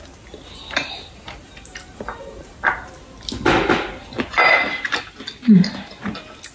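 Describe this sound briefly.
Boiled crawfish being peeled and eaten up close: shells cracking and snapping in many short clicks.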